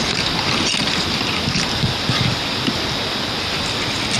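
Footsteps in leaf litter and twigs: a few scattered crackles and rustles over a steady hiss.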